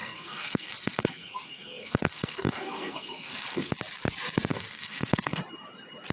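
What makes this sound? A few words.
arc welder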